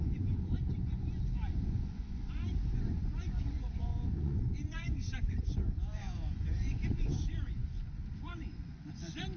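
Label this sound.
outdoor ambience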